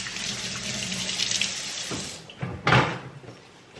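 Kitchen tap running into the sink for about two seconds, then turned off, followed by a couple of brief knocks.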